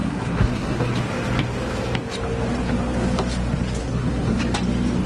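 A steady low machine hum made of several held tones, with a few scattered light knocks of footsteps on the steps up into the trailer's lounge.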